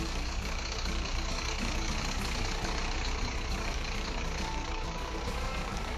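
Vehicle engine idling steadily under a constant hiss of outdoor noise.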